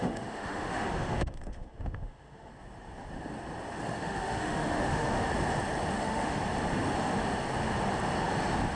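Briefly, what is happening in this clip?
Microburst wind gusting hard with wind-driven rain, buffeting the microphone in a dense, steady rush.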